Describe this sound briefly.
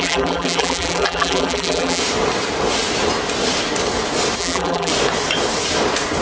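Continuous workshop machinery noise with a steady hum, broken by frequent sharp metallic knocks and clinks as steel band saw blades are handled and clamped in a blade butt welder.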